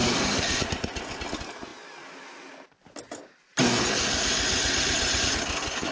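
Yard-Man 9 hp snowblower engine being cranked by its plug-in electric starter in two bursts of a few seconds each, about a second apart, with fast even chugging, not yet catching. The engine has sat unused for two years.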